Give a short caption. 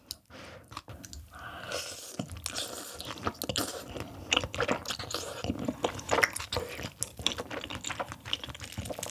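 Close-miked eating: continuous chewing with crisp crunching, the crunch of napa cabbage kimchi, eaten along with noodles.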